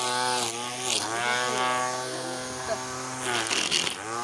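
Electric string trimmer cutting grass, its motor whining at a steady pitch and dipping then picking back up twice as the trigger is eased and squeezed.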